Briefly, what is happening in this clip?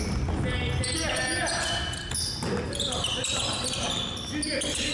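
Basketball being dribbled on a wooden gym floor during live play, with players' shoes squeaking and players calling out.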